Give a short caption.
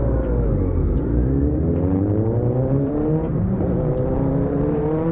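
Kawasaki inline-four motorcycle engine accelerating on the move.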